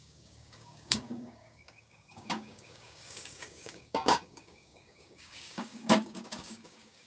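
Metal knocks of cookware: a ladle and an aluminium pot lid clanking on the pots over a wood fire, four times, the loudest a double clank about four seconds in. A faint, rapid, even chirping trill runs behind from about two and a half seconds in.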